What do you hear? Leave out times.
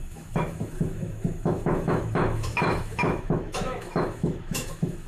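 Pestle pounding in a metal mortar.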